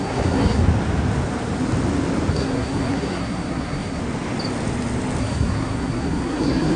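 Outdoor desert ambience: steady wind noise with a faint low drone that swells near the end, and a short, high double chirp about every two seconds.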